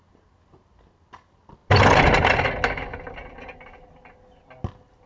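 Basketball hitting the hoop and backboard that the camera is mounted on: a sudden loud crash about two seconds in that rattles and rings on for about two seconds as the rim and backboard shake. A few short knocks before and after.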